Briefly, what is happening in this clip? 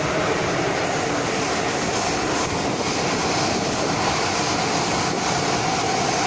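Inside a Hong Kong MTR M-Train (modernised Metro-Cammell EMU) carriage on the move: the steady running noise of the train, with a faint whine over the rumble.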